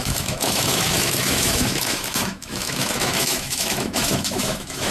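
Plastic packaging crinkling and rustling as it is handled and opened, with small clicks; loudest in the first couple of seconds.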